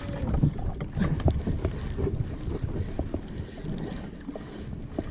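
Wind buffeting the microphone and water slapping against a small boat's hull, with many small clicks and knocks as a conventional fishing reel is cranked.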